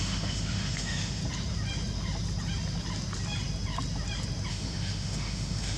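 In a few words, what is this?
animal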